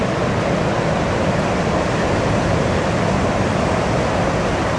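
Ocean surf breaking on a beach: a continuous, even rush of wave noise.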